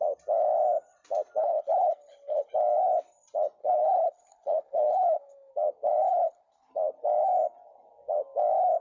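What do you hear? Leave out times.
Spotted dove (tekukur) cooing in a stuttering style.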